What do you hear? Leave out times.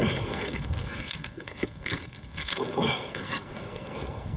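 Metal tongs clicking and knocking against a wire grill grate and the burning wood as the fire is rearranged under it: about four sharp clicks with quieter scraping between.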